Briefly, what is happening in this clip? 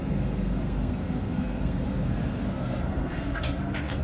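Steady low rumble of room noise.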